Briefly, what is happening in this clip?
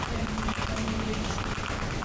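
Pet rat crunching and gnawing a hard treat.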